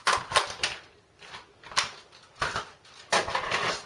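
Clicks and clacks of an M4-style airsoft rifle's magazine being swapped for a high-capacity magazine: a string of separate sharp clicks, with a denser run of them near the end.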